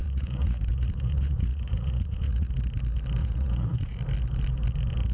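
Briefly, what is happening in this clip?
Wind rushing over the microphone of a bike-mounted action camera, with steady road rumble from a road bike riding at race speed on asphalt.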